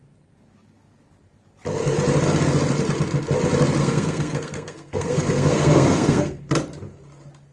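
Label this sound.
sewing machine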